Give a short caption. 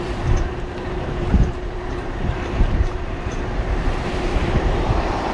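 Wind buffeting the microphone of a camera on a moving bicycle, with road and traffic noise and a faint steady hum beneath.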